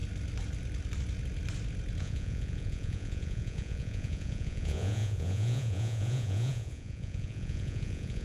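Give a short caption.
Chainsaw making the felling cut at the base of a tree trunk.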